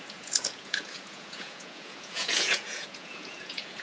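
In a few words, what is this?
cat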